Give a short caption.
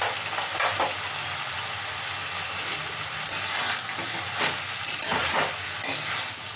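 Flat spatula stirring vegetables in a stainless steel kadai over a low sizzle of frying.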